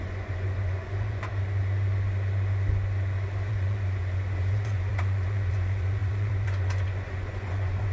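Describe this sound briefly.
Steady low machine hum.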